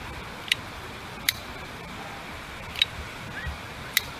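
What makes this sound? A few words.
handheld object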